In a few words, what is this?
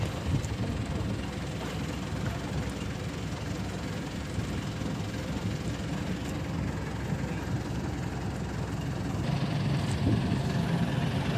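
boat engine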